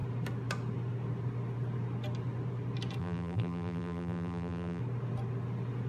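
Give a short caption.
Steady low hum of a small room, with scattered light clicks and taps as small hardware and a hex key are handled at the wooden joint.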